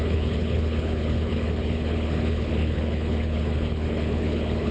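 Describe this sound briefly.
Light aircraft's engine and propeller running steadily in flight, heard loud inside the cockpit as an even, unbroken hum with a few steady tones above it.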